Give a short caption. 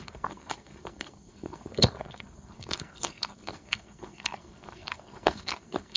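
Close-up eating sounds: chewing and crunching mixed with many sharp, irregular clicks and crackles as fingers mix rice on a steel plate.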